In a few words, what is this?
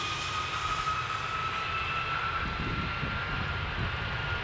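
jet engine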